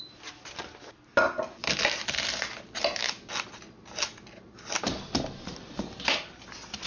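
Chef's knife chopping raw vegetables on a wooden cutting board: irregular knife strikes on the board and the crunch of the blade cutting through onion, carrot and sweet potato.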